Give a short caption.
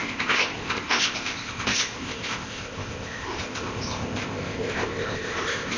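Passenger carriages rolling slowly over rail joints and points, their wheels knocking in an uneven series of clacks.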